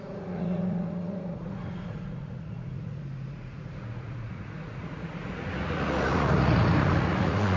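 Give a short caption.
Several supercar engines, one after another.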